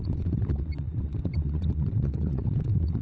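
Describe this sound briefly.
Bicycle rolling over paving stones, a steady low rumble with quick irregular clicks and knocks as the bike and its mounted camera rattle.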